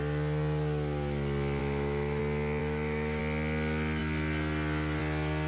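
Motorcycle engine running at a steady, slightly wavering speed while riding, which cuts off suddenly at the end.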